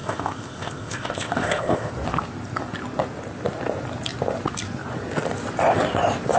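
Crisp crackling bites and chewing of a chocolate-coated ice cream bar with a crunchy chocolate shell, picked up by a close clip-on mic. A louder run of crunching comes near the end.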